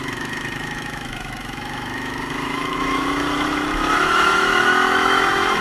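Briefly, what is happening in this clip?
Romet Ogar Caffe 125 motorcycle engine pulling away and accelerating.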